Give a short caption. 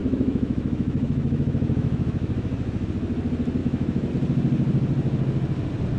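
CH-147F Chinook twin-engine, tandem-rotor heavy-lift helicopter on approach: the rapid, even beat of its two rotors, low-pitched.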